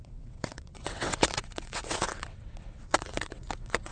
sounds across the frozen river, Parnu
throwing ice and hearing manufacturing sounds across the river
Pärnu, Pärnu County, Estonia, 31 January 2012